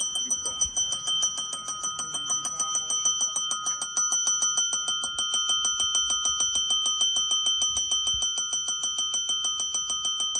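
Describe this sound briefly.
Electric trembler bell on a railway station wall ringing continuously with rapid, even strokes.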